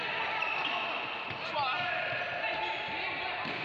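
A handball bouncing on a sports-hall floor as it is dribbled, several thuds in the second half, echoing in the hall.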